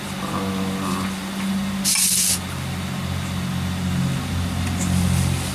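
Handling noise from a Milwaukee M12 drill's trigger switch and plastic housing being fitted back together by hand, with one brief sharp noise about two seconds in, over a steady low hum.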